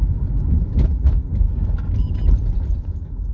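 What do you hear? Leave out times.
Car driving in city traffic: a steady low rumble of engine and road noise.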